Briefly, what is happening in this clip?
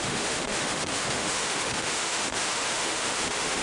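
Steady, loud wind rush over the microphone of a camera on a moving motorcycle.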